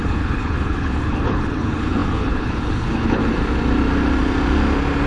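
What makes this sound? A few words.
motorcycle engine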